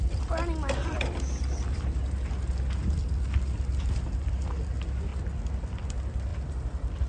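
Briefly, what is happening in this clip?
Fire burning under a semi trailer's axles.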